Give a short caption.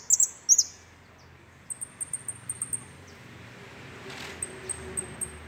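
A caged saffron finch (jilguero) singing in two bouts of quick, high-pitched chirps and trills, with a short pause between them.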